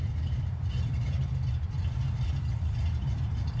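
Chevrolet Chevelle's 350 V8 idling steadily through its dual exhaust with Flowmaster-style mufflers, a low, even rumble.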